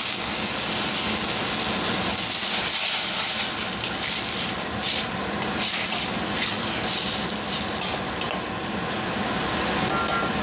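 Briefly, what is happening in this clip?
Oyster mushrooms and egg sizzling steadily in a stainless steel saucepan.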